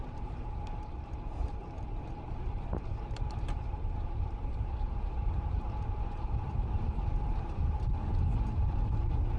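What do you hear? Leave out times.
Wind buffeting an action camera's microphone on a moving road bike, over a steady low rumble of tyres on pavement, with a thin steady whine throughout.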